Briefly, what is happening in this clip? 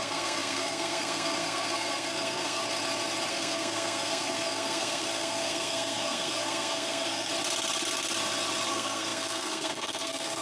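Home-movie film projector running steadily, a mechanical whirr with a constant hum.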